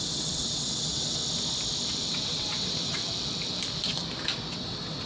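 Steady high-pitched chorus of insects, with a few sharp clicks about four seconds in.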